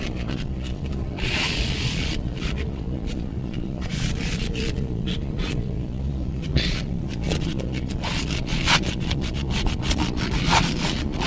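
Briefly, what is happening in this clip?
Pastel crayon rubbing and scratching on notebook paper in many short, quick strokes, quietly.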